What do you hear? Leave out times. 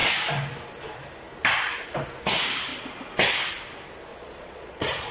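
Bottling-line machinery running.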